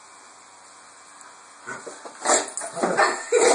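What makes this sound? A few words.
dog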